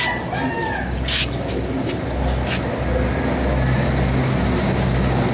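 A rooster crowing once at the start, a pitched call of about a second that trails off, over a low steady rumble.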